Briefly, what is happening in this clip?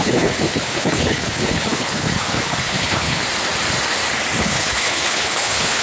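A rocky mountain stream rushing over boulders in a steady, even wash of water noise.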